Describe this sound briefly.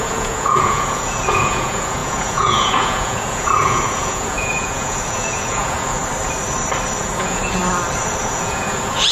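Forest ambience of birdsong.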